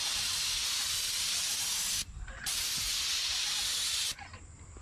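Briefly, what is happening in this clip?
Airless paint spray gun, run off a Graco Pro X 17 sprayer, hissing as it sprays paint onto metal barn siding in two long trigger pulls.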